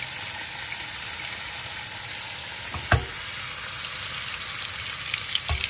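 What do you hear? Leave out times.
Beef steaks frying in butter in a non-stick pan, a steady sizzle.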